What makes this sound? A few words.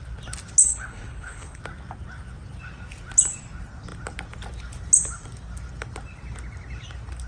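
bird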